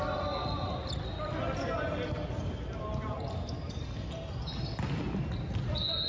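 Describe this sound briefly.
Indoor volleyball play in a large, echoing hall: indistinct players' calls and chatter, sharp smacks of the ball being served and hit, and several short high squeaks of shoes on the hardwood court.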